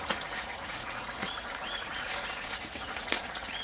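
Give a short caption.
Small birds chirping in short repeated notes, with a couple of sharp metallic clinks from a spatula against the metal cooking pan as the simmering dal is stirred.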